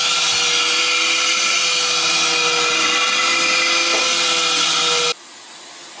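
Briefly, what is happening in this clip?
Vacuum cleaner running steadily with a slightly wavering motor whine.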